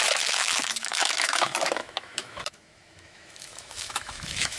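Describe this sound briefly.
Car tyre rolling over a plastic drink bottle and flattening it.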